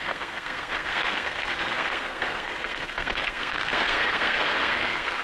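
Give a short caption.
Dry maize leaves, husks and stalks rustling and crackling as ears of corn are picked by hand.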